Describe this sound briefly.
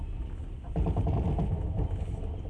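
Passenger train carriage creaking and rattling as it rolls along, with a low running rumble.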